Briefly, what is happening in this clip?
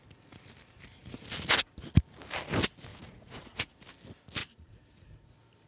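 Scattered short clicks and brief rustles at a computer desk, with mouse clicks as Word is launched.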